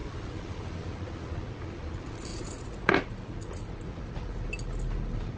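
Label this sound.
glass bowl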